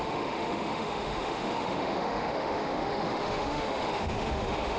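Small mountain stream rushing over boulders in white-water cascades: a steady, even rush of falling water.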